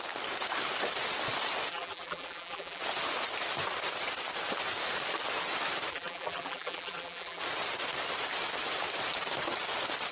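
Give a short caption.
Gentle rain falling steadily: a constant hiss scattered with many separate drops landing as short sharp ticks, a few louder than the rest.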